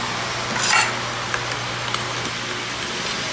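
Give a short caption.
Metal measuring spoon clicking and clinking as baking powder is scooped and leveled, with the stiff foil-lined bag crinkling. The sounds come in scattered short bursts.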